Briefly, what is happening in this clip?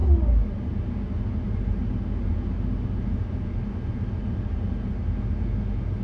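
Steady low rumble of a VIRM double-deck electric train running, heard inside the driver's cab, with a few scattered clicks.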